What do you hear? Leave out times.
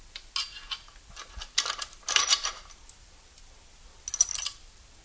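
Steel M16 bolt, centralising spacers and nut clinking and scraping against the lift's steel brackets as the bolt is pushed through and the nut is started by hand.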